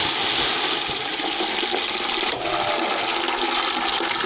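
Water rushing from a yard hydrant's spout into a plastic bucket: a steady splashing, with one brief click about halfway through.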